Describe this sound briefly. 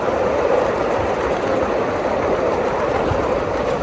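Ride-on miniature railway train rolling along the track, heard from aboard: a steady rumble of steel wheels on rail with a steady hum.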